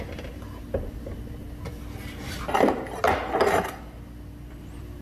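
Metal portafilter of a De'Longhi espresso machine being worked and locked into the group head with small scrapes and clicks. About two and a half seconds in, a glass cup is set down on the metal drip tray with a quick run of clinks, the loudest sounds here.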